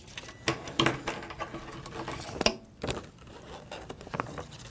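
Paper foundation and fabric being handled and pulled out from under a sewing machine's presser foot: light rustling with scattered small metallic clicks and a couple of short ringing clinks.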